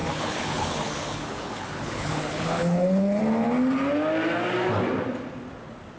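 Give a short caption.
Supercar engines accelerating hard, the note climbing in pitch through several quick gear changes.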